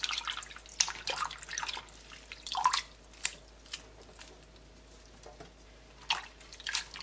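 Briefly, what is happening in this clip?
Hands swishing and rinsing acacia flowers in a glass bowl of water: irregular splashes and drips in bursts.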